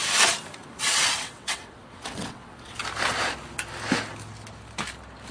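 Shovel scraping and pushing gravel across the steel base of a raised garden bed, in several separate gritty strokes about a second apart.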